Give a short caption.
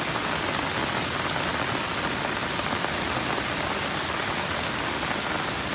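Steady rain falling on leafy garden plants: an even hiss of many drops that eases gradually.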